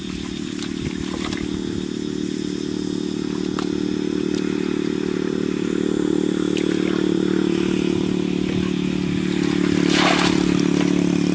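Steady hum of an engine running at an even speed, slowly growing louder. A splash of water comes near the end as muddy water is tipped out of a plastic bucket.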